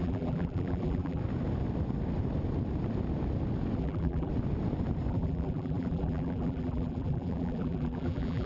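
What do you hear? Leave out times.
Model airplane's motor and propeller running at a steady pitch with heavy wind rush over the wing-mounted camera.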